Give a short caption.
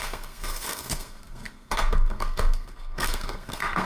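Hockey card pack wrappers being torn open and crinkled by hand, in irregular bursts of rustling with quieter gaps between.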